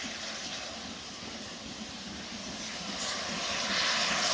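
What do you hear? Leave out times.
A three-cylinder LNER K4 2-6-0 steam locomotive working a passenger train and approaching, its steam exhaust growing steadily louder as it draws near.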